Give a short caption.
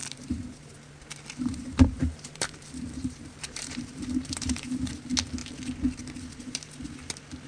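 Fingers crushing and crumbling crumbly powder bars and loose powder: a dense, irregular stream of small crunches and soft crackles.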